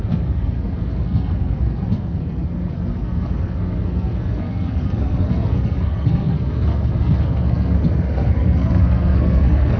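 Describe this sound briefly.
Slow-moving train coaches rolling past.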